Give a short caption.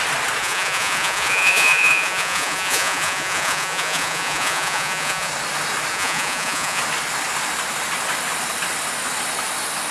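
Model train rolling along the track, a steady rushing rattle of wheels and motors as it approaches.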